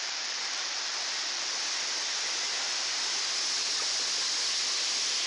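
Storm-swollen river in flood: muddy floodwater rushing and churning in a loud, steady rush.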